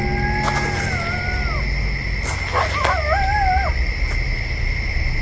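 Two faint, drawn-out coyote howls: a long, fairly steady one lasting about two and a half seconds that dips at its end, then a shorter, wavering one about two and a half seconds in.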